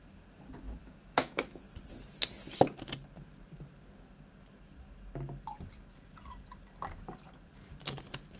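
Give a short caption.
A person drinking water.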